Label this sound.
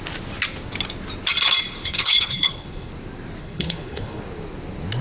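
clinking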